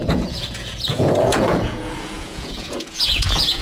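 The steel hood of an old Ford F-600 truck being unlatched and raised by hand: a clunk at the start, then a rough metal scraping noise about a second in as the hood lifts on its hinges.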